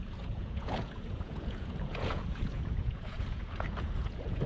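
Wind rumbling on the microphone over water lapping against a small boat, with a few short splashes as a hooked fish thrashes at the surface.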